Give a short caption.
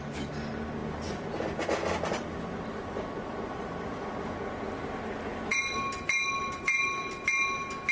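Diesel locomotive approaching and crossing a road.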